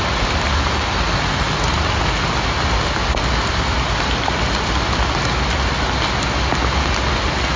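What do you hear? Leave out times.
Steady rain falling, an even patter with a few louder single drops striking close by now and then.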